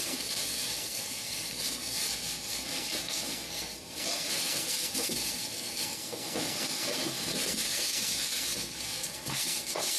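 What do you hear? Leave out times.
Plastic wrapping and a cardboard box rustling intermittently as packed parts are handled and lifted out.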